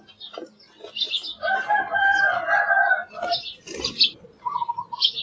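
A rooster crows once, starting about one and a half seconds in, one long call of about a second and a half. Around it are the quick, high chirps of house sparrows. Near the end comes a short, pulsed, lower call.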